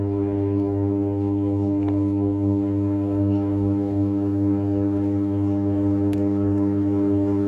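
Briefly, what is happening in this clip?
100 MVA substation power transformers humming: a steady low electrical drone with a stack of higher overtones, the normal hum of energised transformer cores.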